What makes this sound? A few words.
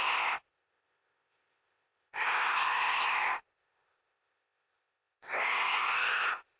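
animal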